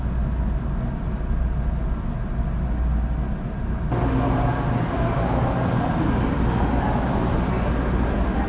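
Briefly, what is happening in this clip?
Steady low rumble and hum inside the lavatory of an N700 series Shinkansen car, the carriage's own interior noise.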